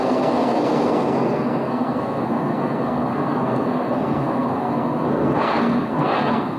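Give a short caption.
Steady helicopter rotor and engine noise recorded from the cockpit in low, fast flight, heard from a film played over a hall's loudspeakers.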